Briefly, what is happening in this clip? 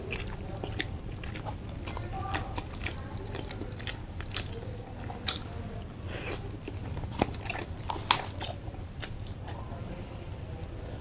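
Close-up chewing and biting of skewered street food, picked up by a lapel microphone: a steady run of sharp, irregular wet mouth clicks and smacks.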